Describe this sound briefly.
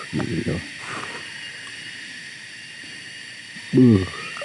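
A steady high hiss of outdoor stream-side ambience, broken by a man's short exclamations, three of them.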